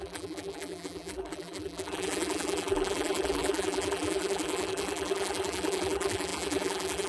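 Usha Janome Stitch Magic electric sewing machine running under foot-pedal control, sewing a zigzag stitch through denim. It gets clearly louder about two seconds in and stops right at the end.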